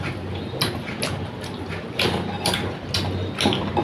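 Close-up eating sounds of a rice and fish curry meal eaten by hand: short, sharp, wet clicks at an uneven pace of about two a second, getting louder in the second half.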